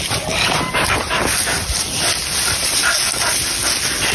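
Beagles whimpering and whining as they hunt nose-down through pine straw and brush for rabbit scent, with light crackling of the undergrowth.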